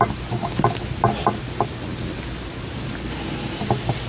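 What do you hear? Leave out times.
Dwarf hamster gnawing a cheese chew made of wheat gluten, dried rice and corn.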